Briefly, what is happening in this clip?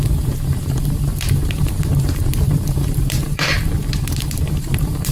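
Wood campfire crackling.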